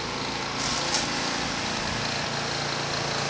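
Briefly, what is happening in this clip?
Pressure washer running steadily, its motor drone mixed with the hiss of the high-pressure water jet striking concrete.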